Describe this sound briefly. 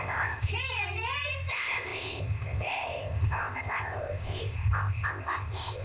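Children talking in high voices, with a steady low hum underneath throughout.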